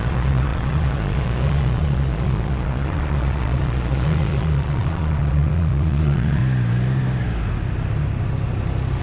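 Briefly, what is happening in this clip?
Motorcycle engine running at a steady speed under road and wind noise.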